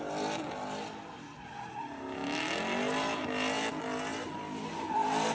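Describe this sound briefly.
Car engine revving up and down over and over while doing donuts, tires skidding and squealing on the pavement. In the latter part a squeal holds at one steady pitch.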